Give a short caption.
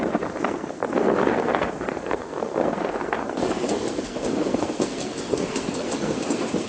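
Storm wind buffeting the microphone over the steady rush of heavy surf breaking and washing up a sandy beach, rising and falling with the gusts.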